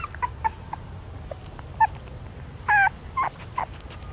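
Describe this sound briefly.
Newborn puppies squeaking and whimpering while they nurse.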